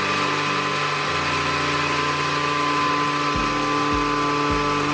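Countertop blender motor running steadily while emulsifying homemade mayonnaise as olive oil is poured in a thin stream. A low thumping, about twice a second, joins in over the last two seconds.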